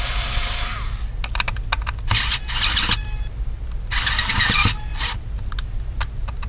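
Electric screwdriver whirring as it backs out small laptop case screws. One long run ends about half a second in, then three shorter bursts follow.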